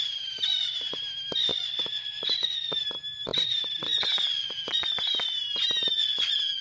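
Old Class B-era Phantom Fireworks 200-shot cake firing in rapid succession: each shot goes off with a whistle that falls slightly in pitch, a new one every half second to a second, overlapping, over a steady run of sharp pops.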